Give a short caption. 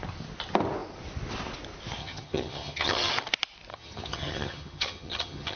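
Power driver spinning down the two main bearing cap bolts on a small-block Chevy block in several short runs.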